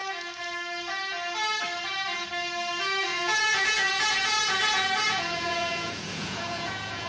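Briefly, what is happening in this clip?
Basuri telolet multi-tone bus horn playing a loud tune of quick, stepping notes.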